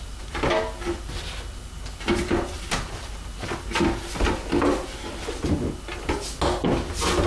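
Scattered light knocks and taps of handling as hinge joints are pressed into a large Redwing RC Slick 540 wing and the wing is shifted against the workbench. The loudest knocks come near the end.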